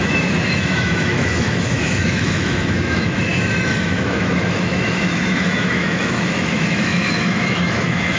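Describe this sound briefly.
A long double-stack freight train rolls slowly past with a steady rumble of wheels on the rails and faint wavering wheel squeal.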